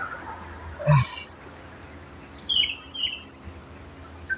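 Steady high-pitched drone of an insect chorus, with a few short bird chirps about three seconds in. A man's voice makes a brief low hum about a second in.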